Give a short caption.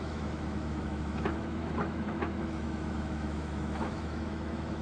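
John Deere 310SJ backhoe loader's four-cylinder diesel engine running steadily under hydraulic load as the rear hoe digs, lifts and swings.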